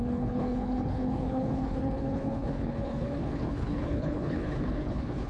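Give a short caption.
Simulated sports-car engine and exhaust sound from an engine-sound app, following the car's real revs. The note climbs slowly through two long pulls, each dropping back as if on an upshift.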